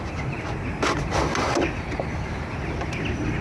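Plastic milk-carton lantern being lifted off its wooden stake: a few short clicks and scrapes of plastic on wood between a half and one and a half seconds in, the loudest two close together.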